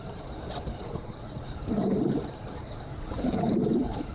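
Wind buffeting the microphone and sea water washing against a small boat's hull, with two louder rushes about two and three and a half seconds in.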